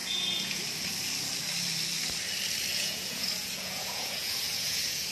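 Steady outdoor background noise with faint voices.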